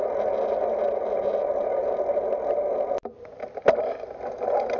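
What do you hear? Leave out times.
Mountain bike riding along, heard through a microphone mounted low at the front: a steady rushing hum of tyres and wind.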